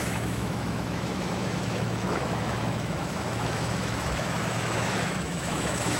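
Steady low drone of a distant engine running at an even pitch, with a faint hiss over it.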